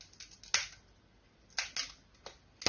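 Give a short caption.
Brittle shell of a roasted chestnut cracking and snapping as fingers peel it, a handful of short, sharp cracks with quiet gaps between them.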